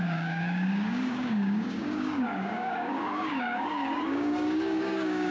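Sports car engine revving up and down with tyres squealing, the sound of a drift or burnout. It drops away sharply near the end.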